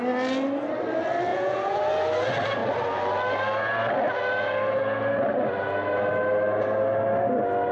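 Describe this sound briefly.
Arrows A22 Formula One car's V10 engine accelerating hard out of a corner. Its high-pitched wail rises and drops back several times as it shifts up through the gears.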